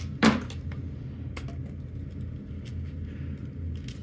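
Scattered light clicks and taps of a plastic lightsaber blade knocking against its metal hilt as it is lined up and fitted into the emitter, with one louder knock about half a second in.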